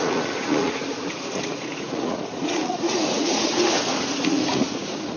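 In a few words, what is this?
truck engine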